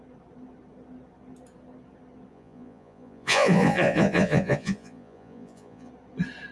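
A man laughing out loud in quick, rhythmic bursts for about a second and a half, starting about three seconds in.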